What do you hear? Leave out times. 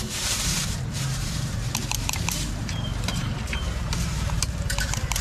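Street food stall ambience: a steady low engine-like rumble, with light scattered clinks of spoons against cups and containers.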